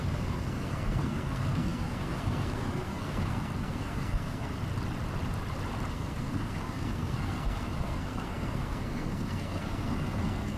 Port Hardy, BC, Canada - Lochness Monster
Sound of the Lochness Monster. Recording with Love from the beach
28 November, 14:53